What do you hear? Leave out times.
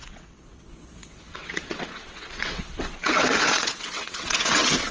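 Dry leaf litter crackling and rustling as it is disturbed.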